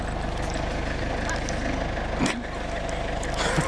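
Steady low outdoor rumble with faint voices behind it, and one sharp knock about halfway through.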